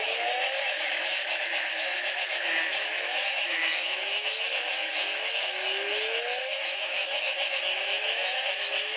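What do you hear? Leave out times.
Dense chorus of many frogs and toads calling at once after the first rain following a three-month drought.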